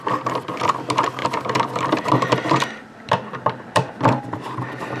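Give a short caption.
Small precision screwdriver turning the bottom-plate screws of an Intel NUC mini PC: quick, irregular small clicks and scraping of the bit in the screw heads.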